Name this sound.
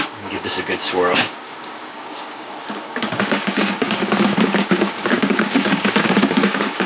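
plastic container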